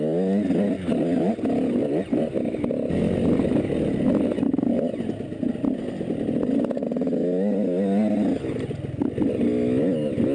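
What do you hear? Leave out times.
KTM enduro motorcycle engine running at steady low revs.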